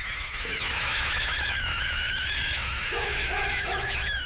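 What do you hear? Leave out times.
Electric arc between graphite electrodes running on 36 volts of car batteries, a harsh hiss with whistling tones that slide and waver in pitch.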